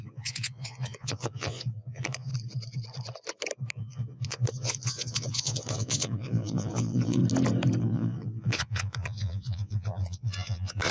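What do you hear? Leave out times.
Rapid clicks and taps of hard plastic laptop parts being handled.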